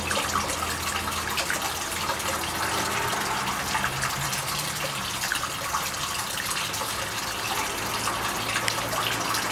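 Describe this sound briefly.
Steady splashing of running water.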